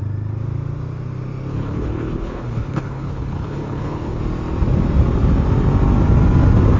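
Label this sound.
motorcycle engine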